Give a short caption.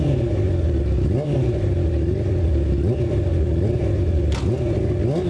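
Suzuki GSX-R 600 inline-four motorcycle engine in a go-kart, revved in short sharp blips several times.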